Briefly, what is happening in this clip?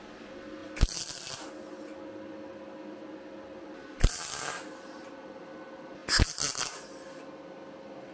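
Workshop tool work.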